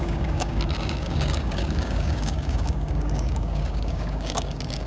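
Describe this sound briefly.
Battery-powered 16mm-scale model of the narrow-gauge locomotive Welsh Pony hauling its train on a garden railway.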